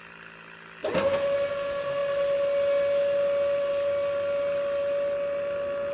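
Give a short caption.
A small DC hobby motor on a miniature model drilling rig runs with a faint steady hum.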